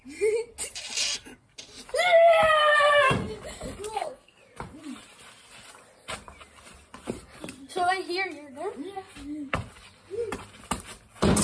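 A boy's loud, high-pitched shout about two seconds in and some wordless voicing later, then one sharp thud near the end, the loudest sound, from a football being kicked.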